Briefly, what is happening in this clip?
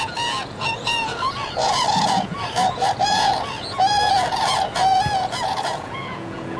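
A flock of common cranes calling, many overlapping calls from birds with heads thrown back in courtship display.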